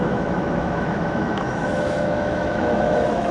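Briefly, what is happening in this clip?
Keihan 3000 series electric train running at speed, heard from the driver's cab: a steady rumble of wheels on rail under a thin, steady whine.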